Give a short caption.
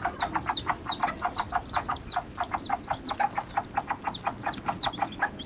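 Serama bantam chicks peeping in long, fast runs of short, high, falling notes, with hens clucking low underneath.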